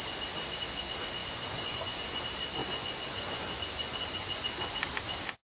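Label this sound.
insects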